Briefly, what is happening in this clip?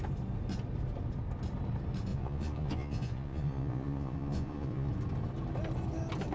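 Car driving on a rough dirt road, heard from inside the cabin: a steady low rumble of engine and tyres, with frequent short knocks and rattles as the car jolts over the uneven surface.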